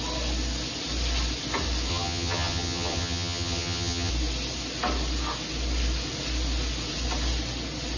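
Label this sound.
frying food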